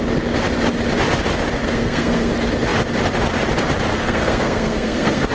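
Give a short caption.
Motorcycle engine running at a steady cruising speed, a constant low engine note under heavy wind rush buffeting the helmet-mounted microphone.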